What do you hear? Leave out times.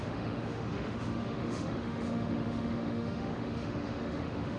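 Steady city traffic noise: a continuous low rumble of passing vehicles.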